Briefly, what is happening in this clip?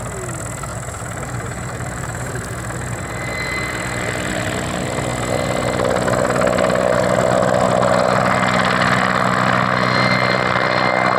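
Mil Mi-8 twin-turboshaft helicopter flying past low.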